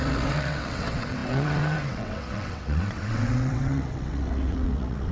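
Small Suzuki 4x4's engine revving up and down under load as it climbs out of a muddy trench, its pitch rising and falling several times over a steady low rumble.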